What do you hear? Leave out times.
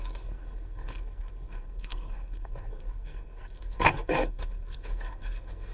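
A person chewing a mouthful of rice and black chana curry eaten by hand, with many small wet clicks and smacks.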